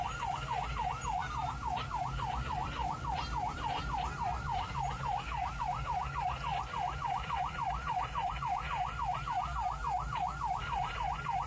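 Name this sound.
siren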